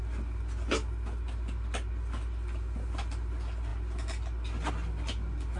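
Cardboard box and paper packaging being handled while a laptop is unpacked: scattered light taps, rustles and clicks, with one sharper knock about half a second in and another near the end, over a steady low hum.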